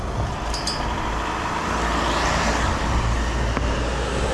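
Road traffic noise: a vehicle passes close by, its sound swelling and fading about two to three seconds in, over a steady low rumble.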